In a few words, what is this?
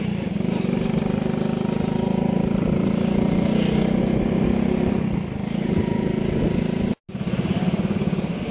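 vehicle engine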